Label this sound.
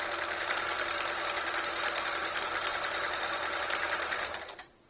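sewing machine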